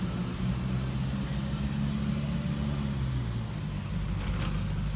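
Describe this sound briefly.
Bus engine droning steadily, heard from inside the passenger cabin.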